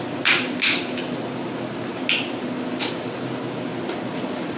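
Snow crab leg shells being cracked and snapped apart by hand: two sharp cracks close together about half a second in, then two fainter ones a couple of seconds later.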